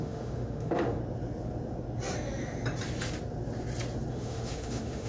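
A single sharp clink of kitchenware about half a second in, followed by faint scattered clicks and light handling noises over a low room hum.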